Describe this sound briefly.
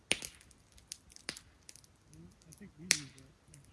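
Wood campfire crackling, with irregular sharp pops and snaps scattered throughout.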